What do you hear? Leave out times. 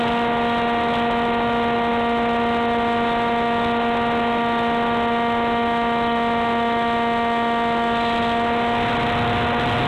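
Electric motor and pusher propeller of a ParkZone F-27B Stryker RC flying wing in flight, picked up by a camera taped to the airframe: a loud, steady whine at one pitch over a hiss.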